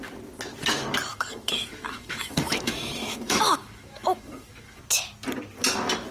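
Foosball game in play: a handful of sharp, separate knocks and clacks from the ball and the rod-mounted players striking inside the table. Brief grunts and murmured voice sounds come between them.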